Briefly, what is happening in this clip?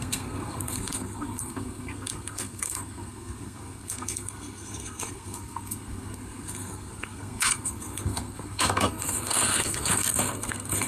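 Cellophane wrapping on a small cardboard toy-car box being cut with a handheld plastic film cutter: scattered sharp clicks and crackles as the blade scrapes along the box edges.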